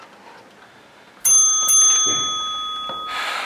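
A small metal object strikes a hard surface twice, about half a second apart, and rings with a clear bell-like tone that fades over about a second and a half. A short rustle follows near the end.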